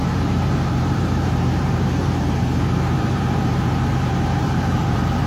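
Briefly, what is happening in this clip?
Light aircraft's piston engine and propeller droning steadily, heard from inside the cockpit in flight, with no change in pitch.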